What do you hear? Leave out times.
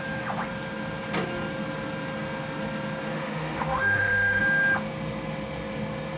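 Office printer/copier running a copy job: a steady machine hum and whine.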